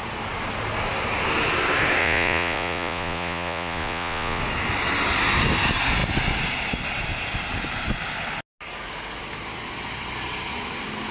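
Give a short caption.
Heavy trucks and a bus driving past on a road.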